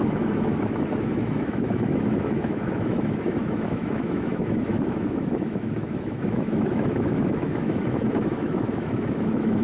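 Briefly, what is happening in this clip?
Steady road noise of a car driving at speed: a low, even drone of tyres on asphalt and engine, with wind rush.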